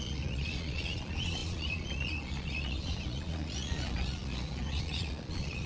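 Many birds calling at once in the trees, a dense chorus of overlapping chirps and whistles, over a steady low background rumble.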